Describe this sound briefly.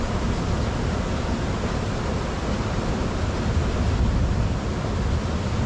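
Heavy rain pouring steadily.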